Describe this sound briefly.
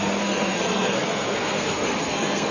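Steady, even background hiss of an exhibition hall, with no distinct events standing out.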